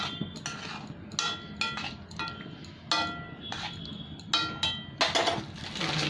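A metal spoon clinking and scraping against the side of a metal kadai as a thick curry is stirred: an irregular string of short, ringing clinks.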